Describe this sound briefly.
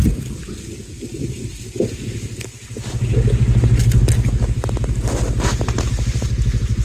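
BigHorn 550 side-by-side UTV's engine running at low revs in low-range four-wheel drive as it eases down a steep, rocky trail.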